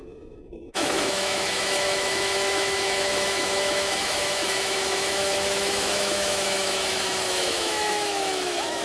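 Steady rushing noise of tyres, wind and rain inside a car driving on a wet highway, with a steady hum that slides lower in pitch near the end. It cuts in abruptly about half a second in, after a brief muffled rumble.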